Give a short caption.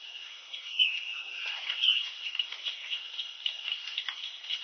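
Tropical forest ambience.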